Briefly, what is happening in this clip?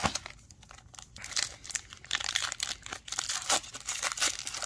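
Foil wrapper of an Upper Deck hockey card pack crinkling and tearing as it is opened by hand.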